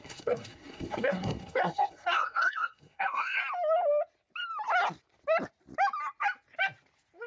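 A dog whining and yelping excitedly in greeting: a string of short, high, quivering yelps, with one longer wavering whine about two and a half seconds in.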